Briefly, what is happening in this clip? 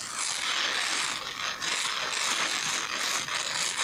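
Soft scratching and rubbing of craft-foam (fomi) sheets handled close to the microphone. A dense, continuous stretch comes first.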